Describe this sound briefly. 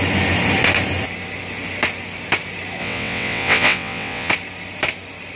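Oxy-fuel gas cutting torch hissing steadily as it cuts through steel plate, with irregular sharp pops and crackles throughout.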